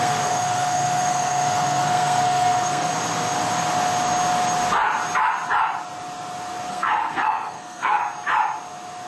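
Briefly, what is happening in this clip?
Canister vacuum cleaner running with a steady whine.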